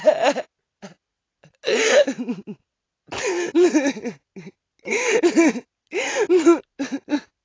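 A woman crying and sobbing in about five wavering, breaking vocal bursts, with short silences between them.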